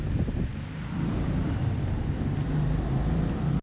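Loud low rumble of wind buffeting the microphone, cutting off abruptly just before the end.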